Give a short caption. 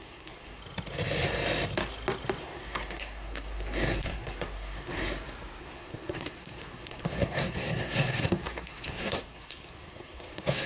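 Plastic shrink-wrap torn and peeled off a cardboard box, with irregular crinkling, scraping and small clicks as the wrap comes away and the cardboard box is opened.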